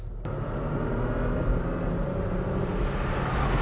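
Magnuson-supercharged 3.5-litre V6 of a Toyota Tacoma pulling under hard acceleration, its engine note coming in suddenly about half a second in and building in loudness. Near the end a rush of tyre and wind noise joins it as the truck goes by.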